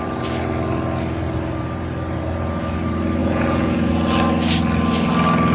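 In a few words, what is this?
engine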